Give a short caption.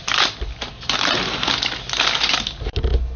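Clear plastic bags full of Lego pieces crinkling as they are handled and set down.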